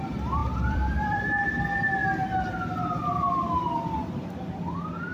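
Emergency vehicle siren wailing, its pitch sliding slowly up and down about every four seconds, with a second, lower siren tone gliding alongside. A steady hiss of rain lies beneath.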